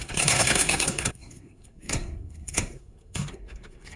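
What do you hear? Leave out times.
A rusty bicycle chain being scrubbed by hand with a cloth: scraping and rubbing strokes along the chain, with rapid clicking and rattling of the links.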